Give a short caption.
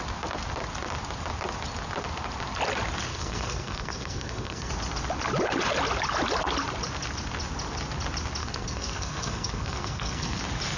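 Raindrops ticking irregularly on a fishing umbrella canopy over a steady patter of rain.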